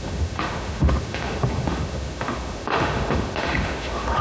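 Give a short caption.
Badminton rally.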